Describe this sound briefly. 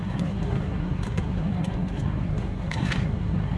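A steady low mechanical hum with a few faint, scattered clicks from a puppy chewing a treat.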